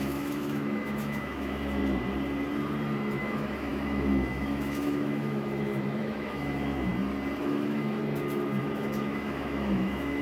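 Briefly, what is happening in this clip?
Sanitaire SC899 direct-air commercial upright vacuum running on carpet.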